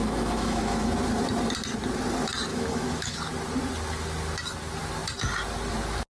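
Metal spoon and fork tossing a seaweed salad on a ceramic plate, clicking against the plate several times over a steady low hum. The sound cuts off sharply near the end.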